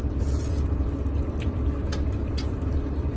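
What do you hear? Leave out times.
Beef and octopus in sauce simmering on a hot grill pan: a steady wet bubbling with many small pops over a low hum, mixed with close chewing and chopstick taps.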